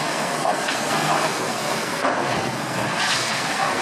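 A large ship's steel hull being run aground onto a beach at speed, scraping and grinding through sand and gravel. It makes a steady rushing, hissing noise with several louder crunches.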